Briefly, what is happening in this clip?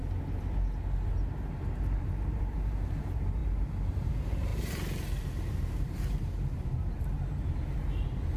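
Steady low rumble of engine and road noise inside a moving car's cabin, with a few short sharper sounds from the traffic along the way.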